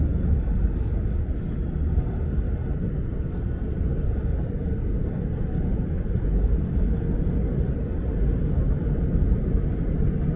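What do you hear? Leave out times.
Seoul subway train running, heard from inside the carriage: a steady low rumble that slowly grows louder.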